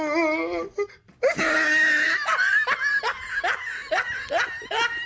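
A person laughing hard in a rhythmic string of ha-ha bursts, about three a second, starting about one and a half seconds in. It follows a brief wavering, high-pitched vocal cry at the very start.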